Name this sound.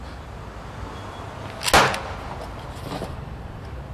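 swish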